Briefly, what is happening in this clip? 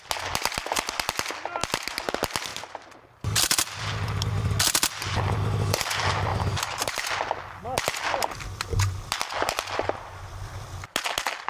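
Automatic rifle fire from several soldiers: rapid bursts and single shots overlapping, with short gaps between strings.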